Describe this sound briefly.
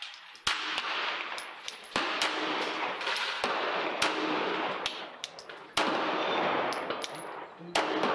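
Gunshots at a shooting range: many sharp cracks at irregular intervals, some in quick strings, over a loud rushing noise that cuts in and out several times.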